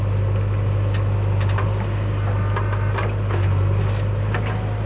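JCB 3DX backhoe loader's diesel engine running with a steady low hum, heard from a distance, with a few sharp clicks and knocks scattered through as the loader arm swings the bucket of soil over the tipper.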